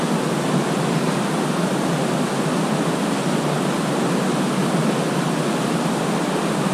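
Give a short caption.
A steady, even hiss.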